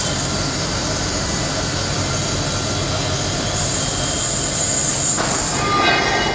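CNC horizontal band-knife foam cutting machine running, a steady mechanical noise with a high whine that stops about five and a half seconds in.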